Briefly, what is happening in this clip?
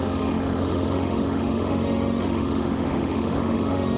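Onboard sound of a go-kart's engine running hard, its pitch rising and falling with speed through the corners.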